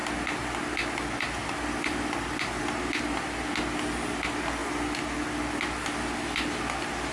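Repeated sharp clicks of the small setting push button on a universal coin acceptor being pressed with a pin, a louder click about every half second or so with fainter ones between, over a faint steady electrical hum.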